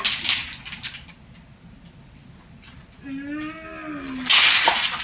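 A young boy's vocal play sounds while he plays with toy monster trucks. There is a short hissing burst near the start, then a drawn-out hummed tone that rises and falls, then a sudden loud hissy crash sound.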